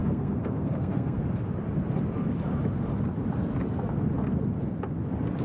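Strong wind buffeting the microphone in a steady low rumble, with faint scattered ticks and splashes from the choppy water.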